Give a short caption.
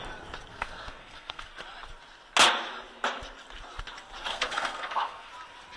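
Rustling and handling noise from a body-worn camera while a fan scrambles through metal stadium seats after a batting-practice ball.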